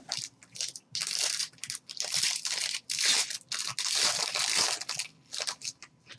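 Shiny plastic wrapper of a trading-card pack being torn open and crumpled by hand: a run of loud crinkling and tearing bursts that dies down near the end.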